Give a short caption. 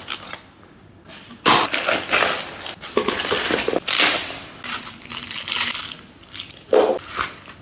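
Cardboard box and plastic packaging rustling and crinkling as a tripod is unpacked, with scattered knocks.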